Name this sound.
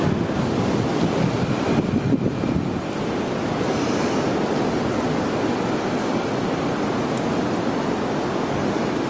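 wind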